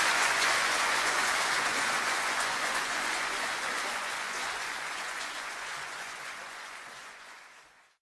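Audience applauding, a dense patter of many hands that slowly fades away and is gone about eight seconds in.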